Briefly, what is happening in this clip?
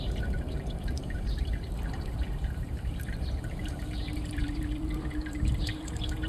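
A thin stream of water falling from an outdoor tap and splattering onto stone, a steady trickle with many small irregular drips and splashes.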